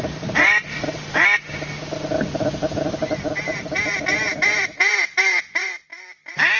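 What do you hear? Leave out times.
Duck quacking.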